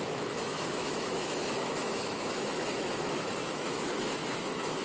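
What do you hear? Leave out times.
New York City subway train passing along an elevated track, its wheels clattering over the rail joints.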